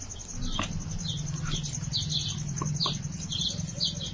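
Outdoor ambience: a steady, pulsing high insect trill, like crickets, with small birds chirping over and over. A few sharp clicks are scattered through it, and a low hum runs from about a second in until near the end.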